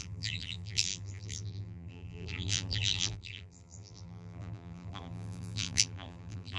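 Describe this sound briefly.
Lovebirds chirping and squawking in many short, sharp calls, with a steady low rumble underneath.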